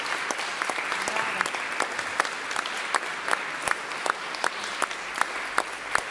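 Audience applauding with steady, dense clapping after a poem reading ends.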